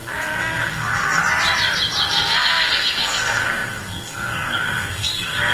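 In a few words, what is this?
crow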